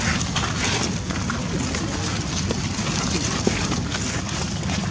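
Steady outdoor noise full of small crackles, like dry leaves rustling underfoot, with faint voices in the background.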